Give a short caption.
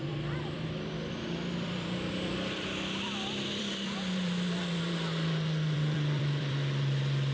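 A pulling vehicle's engine runs at high revs under heavy load through a sled pull.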